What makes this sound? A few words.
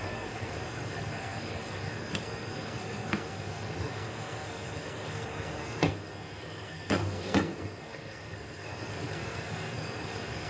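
boiling water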